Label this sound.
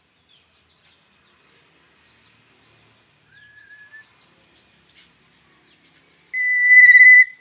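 oriole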